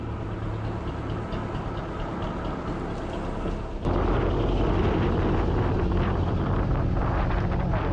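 Road-traffic noise with wind buffeting the microphone while riding; the rushing noise jumps suddenly louder about four seconds in.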